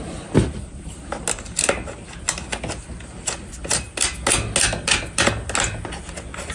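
Irregular light clicks and taps of steel mounting brackets knocking against a plastic battery box as it is worked into place by hand.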